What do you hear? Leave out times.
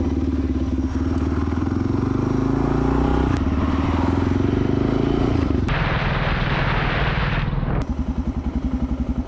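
Dual-sport motorcycle engine pulling away and accelerating through the gears, its pitch climbing and falling back with each shift.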